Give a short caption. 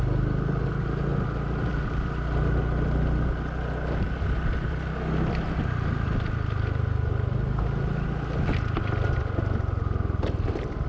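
Small motor scooter engine running steadily at low riding speed, with wind buffeting the microphone. Scattered short knocks and rattles sound over the top of it.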